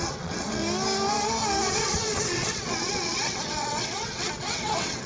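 Several 1/8-scale nitro RC car engines whining at high pitch as they rev up and down around the track, their pitches overlapping and rising and falling with throttle.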